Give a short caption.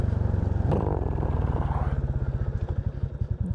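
Royal Enfield Classic 350's single-cylinder engine running steadily.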